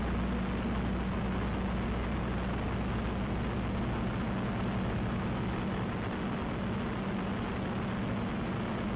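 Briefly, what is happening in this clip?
Spitfire's V12 piston engine and propeller droning steadily in cruising flight, heard inside the cockpit with the rush of the airflow.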